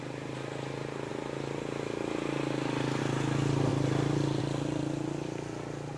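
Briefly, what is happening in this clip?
A motor vehicle's engine passing nearby.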